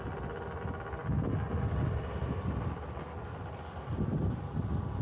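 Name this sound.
vehicle engine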